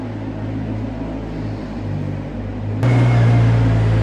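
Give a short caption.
Compact farm loader's engine running steadily as it scrapes the barn alley, with a low even hum.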